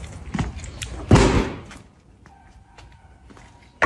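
A few faint knocks, then one loud thump about one and a half seconds in.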